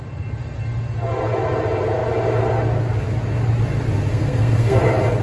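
Air horn of an approaching pair of CSX SD40-2 diesel-electric locomotives: a long blast starting about a second in, then a short one near the end, part of the long-long-short-long grade-crossing signal. Under it is the steady low drone of their EMD 645 two-stroke V16 engines, growing louder as the train nears.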